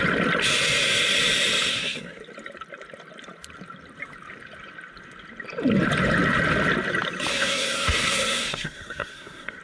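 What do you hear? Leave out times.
Scuba diver breathing through a regulator underwater.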